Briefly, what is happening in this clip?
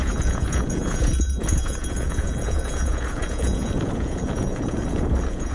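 Rigid-frame gravel bike rolling over a rough dirt trail: tyre noise over loose dirt and debris with a constant jumble of knocks and rattles, under a steady low rumble of wind on the microphone.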